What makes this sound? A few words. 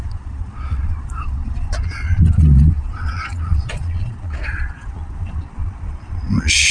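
wind noise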